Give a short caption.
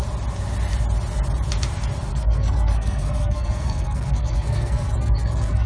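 Domestic cat purring steadily as it is stroked, a low continuous rumble: a happy purr.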